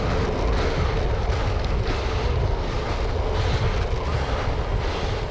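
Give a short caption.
Steady wind rush and low rumble on the microphone of a camera riding on a bicycle, mixed with bicycle tyres running over a gravel road.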